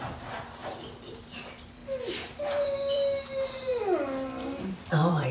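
A dog whining: one long high whine of about two seconds that holds steady, then slides down in pitch near the end.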